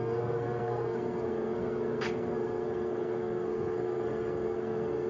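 GE countertop microwave oven running with a steady hum made of several held tones. About two and a half seconds in, a single sharp crack: the aluminum foil inside arcing once.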